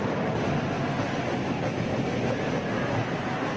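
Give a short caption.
Large crowd of school supporters singing and chanting together in a big indoor sports hall: a loud, steady wall of voices.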